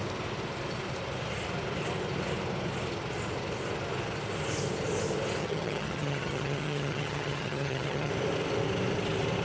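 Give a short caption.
Boeing 747 jumbo jet passing overhead.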